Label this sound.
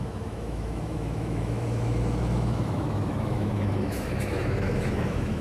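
truck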